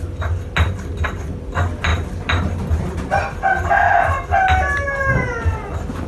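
A rooster crows once about midway: one long call that ends in a falling glide. Before it come several sharp knocks of a kitchen utensil in the cooking bowl.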